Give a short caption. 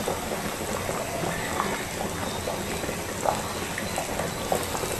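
Goat head curry boiling in a wide metal kadai: faint steady bubbling, with small scattered pops as bubbles burst.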